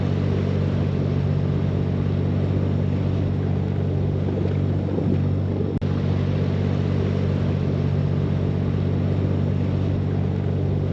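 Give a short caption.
Narrowboat engine running at a steady cruising speed, an even low drone with a steady rushing noise of wind and water over it.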